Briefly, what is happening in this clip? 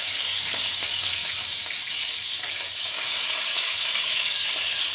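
Beef smash burger patties sizzling steadily in a frying pan.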